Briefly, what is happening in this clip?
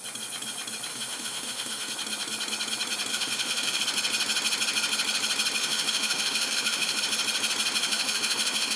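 Stuart No. 1 model vertical steam engine running on compressed air: a rapid, even patter of exhaust beats and moving parts with a steady hiss of escaping air.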